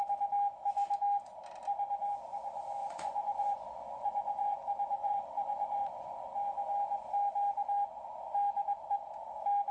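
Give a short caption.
Morse code from the maritime coast station KPH heard through a shortwave receiver in CW mode: a single keyed tone sending a "VVV CQ DE KPH" call over a narrow band of static hiss.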